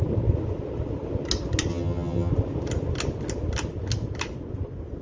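Hunter Adirondack ceiling fan running, a low noisy whir from the spinning blades and motor that slowly fades. Near the middle come about eight sharp clicks, a few tenths of a second apart.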